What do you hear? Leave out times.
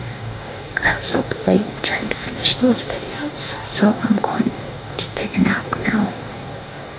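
A woman whispering a few short phrases, faint and close to the microphone.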